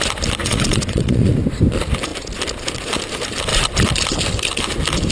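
Jostling of a camera housing on a Labrador's collar as the dog moves through snow: irregular clicks and knocks over a low, soft rustle of movement.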